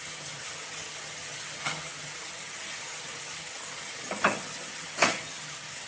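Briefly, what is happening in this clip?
Fish head curry sizzling steadily in a frying pan as coconut milk is poured in.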